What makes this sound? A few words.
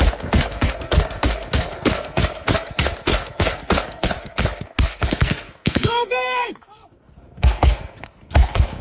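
gunfire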